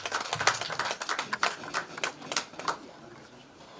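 Sparse hand clapping from a few people, irregular claps that thin out and stop about two and a half seconds in.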